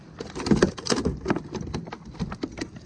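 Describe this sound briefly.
Scattered knocks and clatter of gear being handled on a plastic fishing kayak, over a steady low rumble.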